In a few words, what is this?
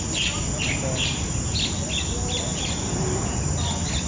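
insects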